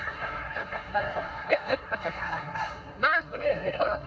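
A long steady horn tone with several pitches at once, lasting about three seconds, followed near the end by two short rising-and-falling voice-like sounds.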